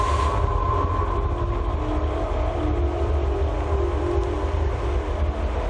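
A steady low rumble with faint held tones above it.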